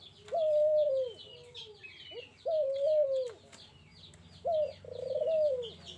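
Young white dove cooing repeatedly: four long coos about two seconds apart, each rising at the start and falling away at the end. Many short, high chirps from other birds run underneath.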